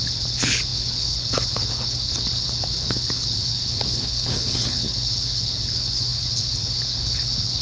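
A steady high-pitched drone with a low hum beneath it, and a few soft clicks and taps scattered through, the loudest about half a second in.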